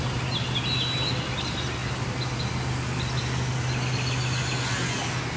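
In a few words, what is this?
RC plane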